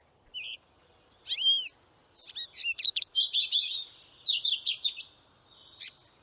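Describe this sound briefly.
Small songbirds calling in short bouts.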